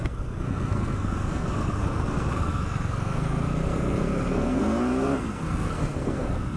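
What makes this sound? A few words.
motorcycle engine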